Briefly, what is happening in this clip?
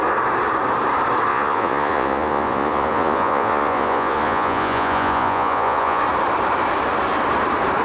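Jet engines of a twin rear-engined airliner running at high power through its takeoff roll on a wet runway.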